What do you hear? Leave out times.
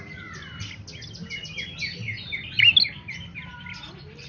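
Ashy tailorbird (prenjak) singing.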